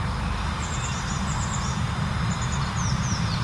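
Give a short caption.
Birds calling: repeated short, high, falling chirps and a few lower warbling calls over a steady low background noise.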